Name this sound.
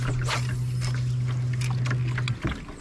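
trolling motor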